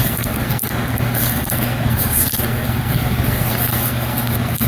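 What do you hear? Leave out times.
Plastic sleeve pages of a small trading-card binder clicking and crinkling as they are flipped: a handful of faint, sharp ticks at uneven intervals over a steady low hum.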